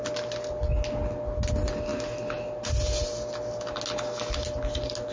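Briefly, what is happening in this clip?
A sheet of origami paper being handled and folded by hand: scattered light crinkles and clicks as it is creased and adjusted.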